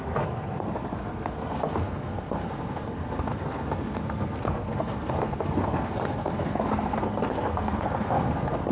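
Wind rushing over the microphone of a moving vehicle on the road, with road noise beneath: a steady rumbling hiss crackling with many small pops.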